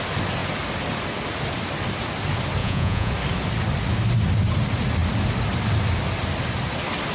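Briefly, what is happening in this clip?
Steady rain falling on corrugated roofs, an even hiss.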